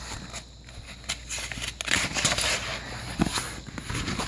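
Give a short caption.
Page of a picture book being turned by hand.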